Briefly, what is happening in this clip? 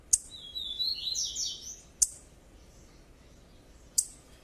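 Small caged finches, among them a young blue-black grassquit, twittering in bursts of quick high notes.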